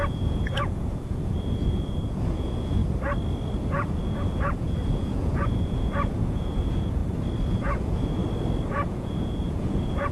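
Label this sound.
frogs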